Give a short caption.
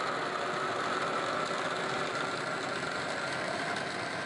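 Water cavitating as it is forced through a DN100 (4-inch) orifice plate in a steel test pipeline.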